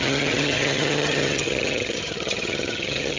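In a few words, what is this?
motorcycle engine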